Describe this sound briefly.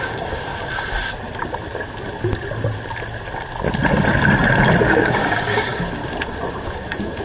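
Scuba diver breathing through a regulator underwater.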